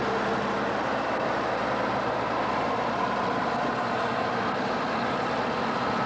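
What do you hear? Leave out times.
Heavy road-construction machinery's engine running steadily during asphalt paving.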